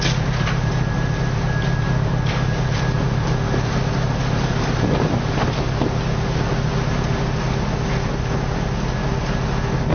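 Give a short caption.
Steady low drone of a stern trawler's engine and deck machinery, with wind buffeting the microphone and a few short knocks.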